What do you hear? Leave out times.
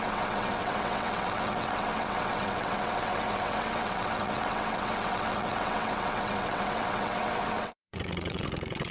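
Tractor engine running steadily at a low, even beat.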